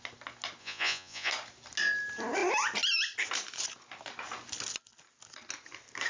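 Yorkie-poo puppies playing: a high, rising yelp about two and a half seconds in, among scattered clicks and scuffles.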